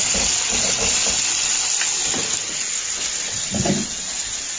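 Blue crab claws and bodies frying in hot oil with garlic in a pan: a steady sizzle.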